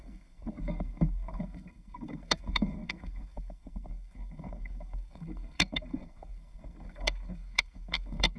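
Water lapping and splashing against the plastic hull of a Sun Dolphin Aruba 10 kayak moving down a shallow river, over a low steady rumble. Irregular sharp taps break through it, a couple about two seconds in and a quick cluster near the end.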